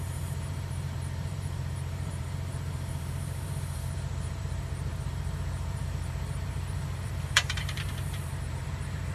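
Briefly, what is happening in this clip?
Delivery truck engine idling with a steady low rumble.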